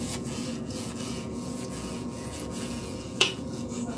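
Scrubbing Bubbles Toilet Fresh Brush pad scrubbing the wet porcelain of a toilet bowl: quiet, repeated rubbing strokes, with one sharp click about three and a half seconds in.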